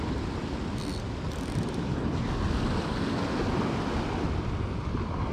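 Sea surf washing and breaking over shoreline rocks, a steady rushing wash, with wind buffeting the microphone.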